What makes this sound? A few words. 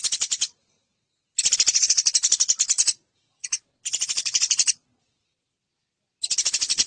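sparrow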